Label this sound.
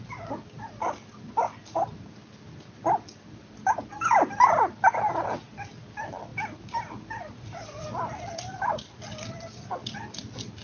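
puppy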